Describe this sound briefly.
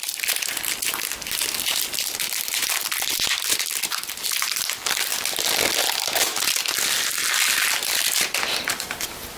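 Cellophane wrapper on a deck of playing cards being picked at and peeled off by hand: continuous crinkling and crackling of the thin plastic film, full of small sharp clicks.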